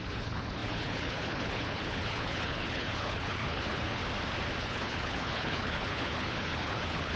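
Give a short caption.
Steady wind and road noise from a vehicle travelling on a highway, with a deep rumble underneath and wind buffeting the microphone.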